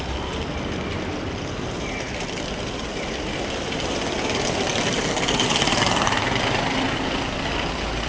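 Street traffic: a steady rumble of vehicles that swells as a large vehicle passes, loudest about two-thirds of the way through.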